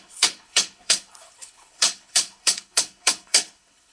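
Hammer tapping on a rattan strip bound around a bamboo pole: four sharp taps about three a second, a pause of about a second, then six more at the same pace.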